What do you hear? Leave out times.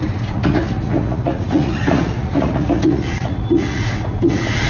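Raymond electric stand-up reach truck running, a steady low hum with scattered light clicks and knocks.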